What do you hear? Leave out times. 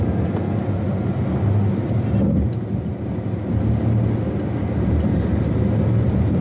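Steady engine hum and road rumble of a car driving in traffic, heard from inside the cabin.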